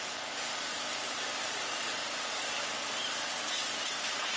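An engine running steadily under a constant noisy hiss, with a few short clicks near the end.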